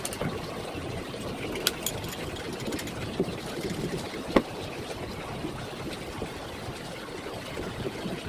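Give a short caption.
A few light clicks and knocks from hands adjusting the bed and plate of a manual hot-stamping and die-cutting press.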